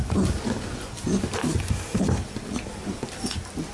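A Pembroke Welsh Corgi puppy making short, low grunts and play-growls in irregular bursts as it mouths a hand, with a few light clicks between them.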